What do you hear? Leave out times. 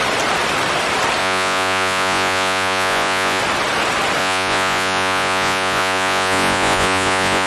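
Steady rainfall, an even hiss with no distinct drops standing out.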